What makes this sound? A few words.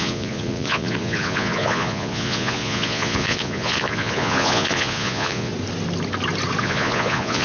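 oars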